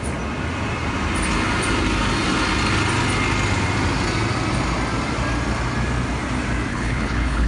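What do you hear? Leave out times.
Road traffic with city buses passing.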